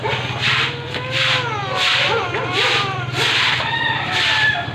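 Paper banknotes rustling as they are counted through by hand, a crisp rustle about every two-thirds of a second. Faint wavering calls sound in the background.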